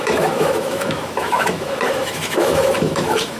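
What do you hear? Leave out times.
Painting knife scraping and tapping through oil paint as it is mixed on a palette and spread onto a board: short, irregular scrapes with sharp clicks.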